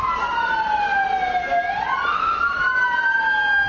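Two emergency vehicle sirens wailing at once, each slowly gliding down and up in pitch so that the two tones cross each other.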